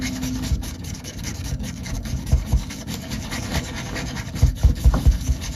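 A small wooden stick stirring and scraping two-part JB Weld epoxy across a sheet of paper: a faint, soft rubbing, with a few light thumps around two and a half and four and a half seconds in.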